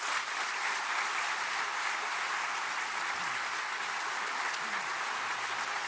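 Large audience in a conference hall applauding steadily after a speech ends.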